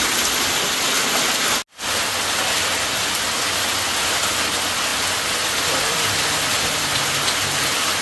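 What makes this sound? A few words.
water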